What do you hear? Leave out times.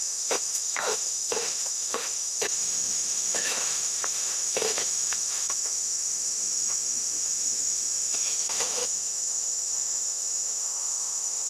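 Steady, high-pitched drone of insects.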